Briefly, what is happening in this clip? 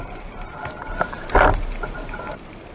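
Underwater handling noise picked up by a speargun-mounted camera: irregular clicks, knocks and scrapes of spearfishing gear, with low rumbling of water movement.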